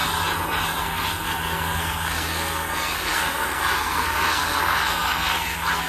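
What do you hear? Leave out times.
Small handheld gas torch burning with a steady hiss, swept over wet acrylic pour paint to pop air bubbles in the silver layer.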